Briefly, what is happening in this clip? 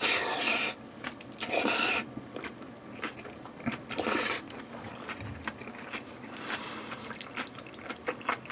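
Close-miked eating sounds: wet slurps and chewing of raw salmon strips and sliced onion, coming in irregular clusters with quieter stretches between.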